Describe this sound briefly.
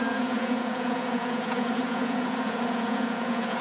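GOMACO GP4 slipform concrete paver running at work: a steady, loud diesel-engine and hydraulic drone.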